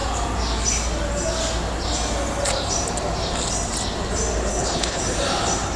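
Small birds chirping faintly over and over in the background, with two light clicks about two and a half and four and a half seconds in.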